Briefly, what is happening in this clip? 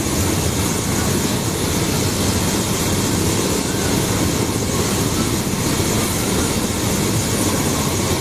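Light turbine helicopter running on the ground with its four-bladed main rotor turning, a loud steady noise of engine and rotor that holds at the same level throughout.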